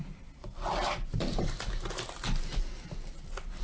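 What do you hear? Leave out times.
Plastic shrink-wrap being torn and peeled off a cardboard trading-card box by gloved hands: irregular crinkling and tearing, with a few sharp crackles.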